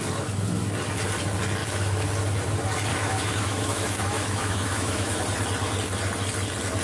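Electrical arc at the top of a power-line pole: a steady low buzz with irregular crackling and sizzling throughout as the live conductor arcs and throws sparks. It is the sound of a short-circuit fault that has not been cleared.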